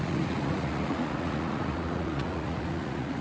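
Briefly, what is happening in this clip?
Steady low hum of an engine running, with road-traffic noise.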